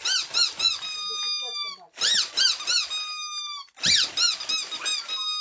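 Squeaky toy squeezed over and over: three rounds of quick, high squeaks, each ending in a longer, slightly falling squeal.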